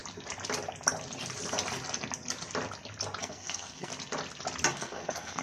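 Thick mango-and-jaggery pickle simmering in a pan as a spatula stirs it: faint, irregular small pops and wet clicks from the sticky, bubbling syrup, cooking down until dry.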